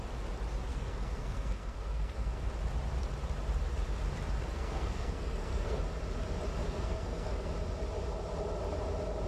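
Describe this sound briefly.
Two Class 56 diesel locomotives, each with a Ruston-Paxman V16 engine, approaching through rain: a steady rumble under the hiss of rain.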